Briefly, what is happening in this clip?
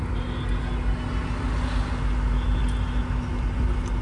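Low, steady rumble of road vehicles and engines around a truck cab.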